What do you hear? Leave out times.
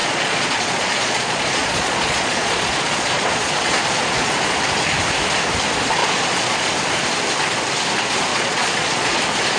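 Heavy downpour of rain mixed with small hail, a steady dense hiss of drops and pellets striking paving, water and surfaces, with fine ticks of individual hits throughout.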